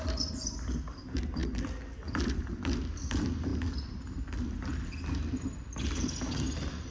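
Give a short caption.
Basketball bouncing on a hardwood court, with players running and calling out to each other, echoing in a large hall.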